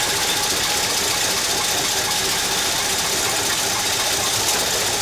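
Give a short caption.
Steady mechanical running noise of a jaw crusher's feed, where a vibrating grizzly screen feeds rock into the crusher, with no change in level.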